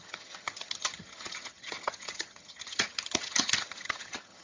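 Plastic bubble wrap crinkling and crackling as a wrapped box is handled. The crackles come irregularly, are busiest about three to four seconds in, and die away near the end.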